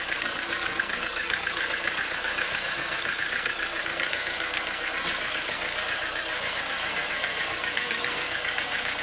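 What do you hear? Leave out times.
Band sawmill's engine running steadily with an even, unchanging hum.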